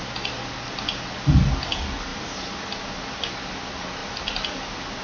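Scattered faint clicks of a computer mouse and keyboard over a steady low background hiss, with a single dull low thump a little under one and a half seconds in.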